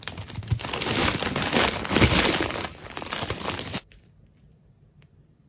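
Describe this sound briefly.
Clear plastic candy bag of sugared gummies crinkling and rustling loudly as it is handled and tipped out.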